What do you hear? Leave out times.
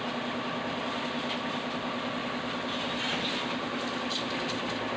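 Pressure washer running steadily with a constant motor-and-pump hum, its water jet hissing and spattering against the parts of a car's engine bay.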